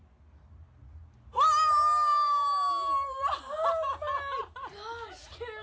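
A long, high-pitched scream starting about one and a half seconds in and held steady for nearly two seconds, as slime is smeared onto a face, then breaking into short shrieks and laughter.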